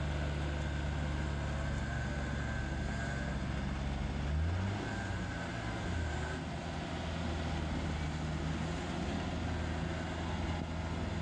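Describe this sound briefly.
Land Rover Defender 90's Tdi turbodiesel engine running steadily off-road.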